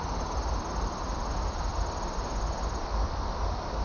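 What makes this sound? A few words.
insect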